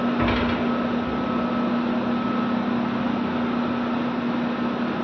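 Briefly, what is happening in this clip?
Steam boiler plant machinery running steadily: a continuous rush with a low hum and a higher whine held at one pitch.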